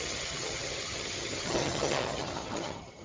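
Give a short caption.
Metro car's pneumatic doors closing.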